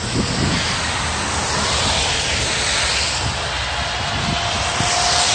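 Motorway traffic on a wet, slushy road: tyre and engine noise of a van passing close by swells and fades, then builds again as a lorry approaches. A faint steady tone is heard under it in the second half.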